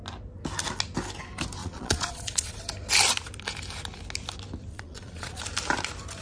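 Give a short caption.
Thin plastic toy-packaging wrapper being crinkled and torn open by hand.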